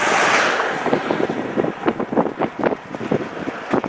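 Wind buffeting the microphone of a moving vehicle, with an oncoming pickup truck passing in a brief whoosh that swells and fades within the first second.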